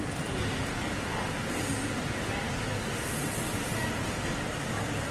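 R160 subway car running on the rails, heard from inside the car: a steady, loud rumble of wheels and running gear, with brief faint high squeals about one and a half seconds in and again near the middle.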